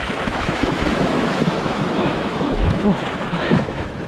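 Lake water splashing and sloshing right at the microphone as a swimmer swims close by, with a steady rushing noise and short gurgles.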